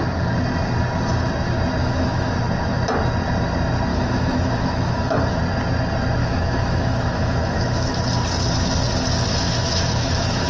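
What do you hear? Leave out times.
Food frying in a hot pan.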